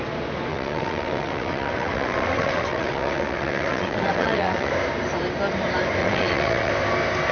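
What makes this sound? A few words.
voices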